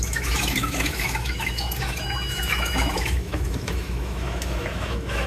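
Water splashing and trickling as a plastic pitcher is dipped into a bucket of water and filled. It is louder in the first half and quieter toward the end.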